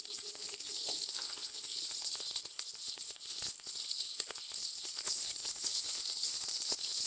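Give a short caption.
Sliced red onions dropped into hot oil in an aluminium cooking pot, frying with a loud crackling sizzle that starts suddenly and keeps going.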